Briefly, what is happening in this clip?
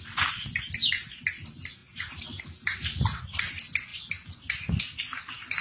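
A puppy and a baby monkey scuffling on gravel: many quick scrapes and clicks.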